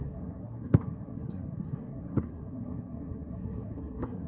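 Basketball bouncing on a hard outdoor court: three separate thuds, roughly one every second and a half, the first the loudest, over a steady low background rumble.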